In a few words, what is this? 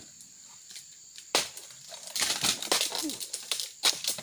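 pruning chisel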